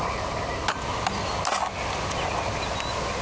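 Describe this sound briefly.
Gusty wind buffeting the microphone as a steady, rumbling roar.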